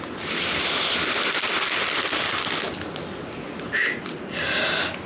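Air blown through a straw into a self-sealing foil letter balloon: a long breathy hiss of about two seconds, then a shorter one near the middle. Near the end the foil balloon crinkles as it is handled.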